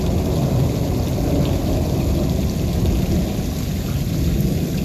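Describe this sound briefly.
Thunder rumbling over steady rain.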